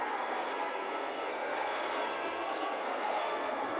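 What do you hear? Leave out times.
Crowd of spectators chattering and calling out, a steady din of many overlapping voices.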